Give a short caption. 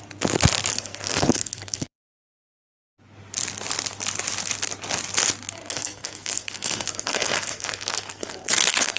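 Clear plastic shrink-wrap crinkling as it is handled and peeled off a stretched cotton canvas, in several stretches broken by short silences, with a few sharp clicks.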